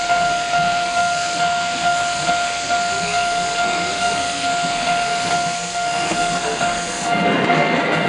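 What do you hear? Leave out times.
C58 steam locomotive starting away.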